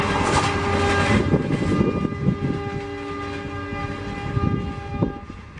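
Passenger train coaches rolling past and away, the wheel rumble and clatter fading. A long steady high-pitched tone rings from the train for most of the passage.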